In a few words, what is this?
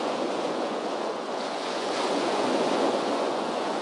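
ocean waves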